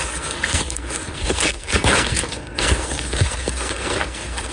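Rustling and crinkling of white foam packing wrap and plastic film being handled, with a few light clicks and knocks, the sharpest about two seconds in.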